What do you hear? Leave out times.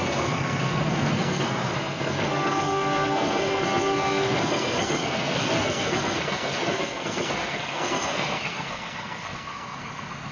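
Diesel-hauled passenger train passing at speed.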